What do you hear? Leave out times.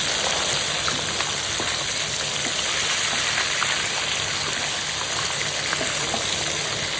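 Soft knife clicks as fresh dill is cut on a wooden chopping board.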